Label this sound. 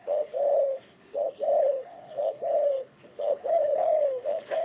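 dove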